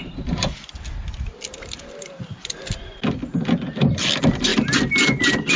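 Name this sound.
ratchet driver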